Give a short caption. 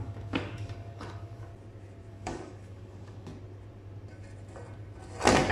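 Light knocks and taps of a plate and a fluted metal tart pan being handled as a sponge cake is turned out onto the plate.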